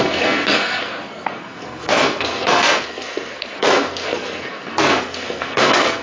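Rifle shots on a shooting range: about six sharp reports at irregular intervals, some under a second apart, each trailing off in a short echo.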